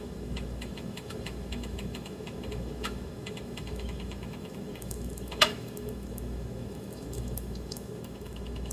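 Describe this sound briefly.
Bialetti Mini Express moka pot heating on an electric coil burner.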